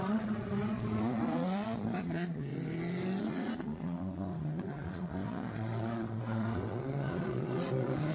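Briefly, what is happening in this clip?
Drift car engines revving hard and falling away again and again as the drivers feather the throttle through slides on a wet track.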